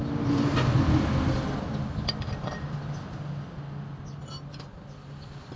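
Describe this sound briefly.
Metal hand tools clicking and clinking against a car air-conditioning compressor's clutch assembly as it is taken apart.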